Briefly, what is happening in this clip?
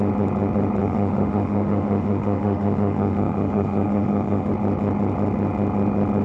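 Light helicopter on final approach.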